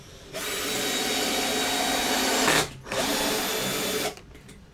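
Small cheap cordless drill-driver running a self-tapping screw up through the frame into the canvas stretcher: a run of about two seconds ending in a short, louder clatter, then a second run of about a second. This is the drive-in and back-off technique that makes the screw pull the canvas down into the frame.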